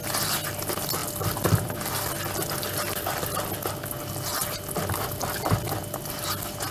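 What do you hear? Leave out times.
Wire whisk stirring flour into a wet, sticky batter in a bowl: continuous wet swishing and squelching, with small clicks of the wires against the bowl.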